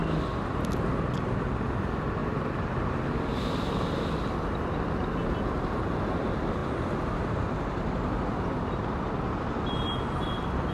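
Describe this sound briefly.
Jet engines of a departing flydubai Boeing 737 at takeoff thrust, a loud steady roar as it climbs away.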